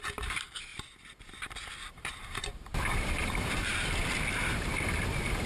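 A few scattered clicks and knocks of sailing gear being handled, then, after a cut about two and a half seconds in, the steady rush of wind and water around a 470 sailing dinghy under way, with wind on the camera microphone.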